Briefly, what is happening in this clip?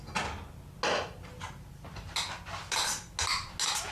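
A metal serving spoon clinking and scraping against a stainless steel pot and dishes while food is dished up, in a long series of irregular sharp knocks.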